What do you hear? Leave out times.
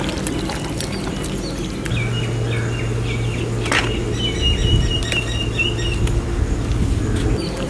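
Outdoor ambience: birds chirp now and then over a steady low hum.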